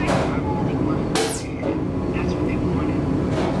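A steady background hum with faint voices, and two brief rustling knocks from a phone being handled near the microphone about a third of a second and one and a half seconds in.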